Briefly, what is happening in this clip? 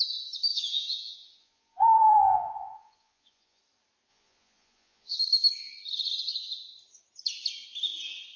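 Small birds chirping and twittering in quick, high clusters of notes.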